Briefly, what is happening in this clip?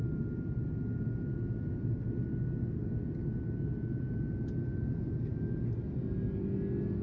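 Steady cabin rumble of an Airbus A330-300 in flight, heard from a window seat beside the wing-mounted engine.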